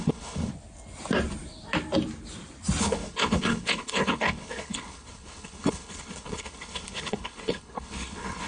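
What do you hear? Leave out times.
Scattered clicks, clinks and knocks of a Stihl MS660 chainsaw being taken apart by hand: the bar nuts loosened, the side cover pulled off, and the bar and chain lifted off and set down on a wooden bench.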